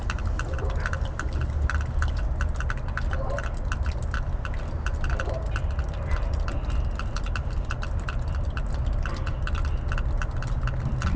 3136 Rosa Parks
Two condenser mics placed next to a window inside an abandoned house. Sounds of char crumbling as doors are opened and closed. Investigations with a contact mic and bullhorn.
Detroit, MI, USA